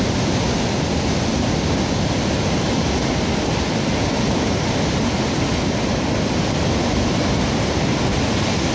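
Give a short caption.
Water rushing steadily out through the sluices beneath a river lock's closed steel mitre gates as the lock chamber is emptied: a continuous, even roar of churning water with no pauses.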